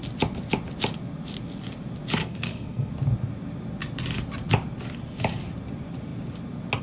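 Kitchen knife cutting a peeled onion on an end-grain wooden cutting board: crisp crunches through the onion layers and irregular knocks of the blade on the wood, about a dozen in all.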